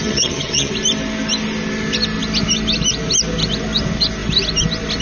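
Newly hatched chicken chicks peeping, many short high-pitched peeps several times a second, over a steady low hum.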